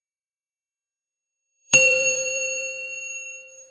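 A single bell-like ding, struck about two seconds in and ringing out, fading away over the next two seconds.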